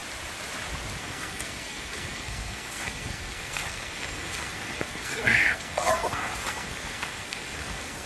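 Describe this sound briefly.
Steady rain falling in a hurricane rain band, with wind on the microphone.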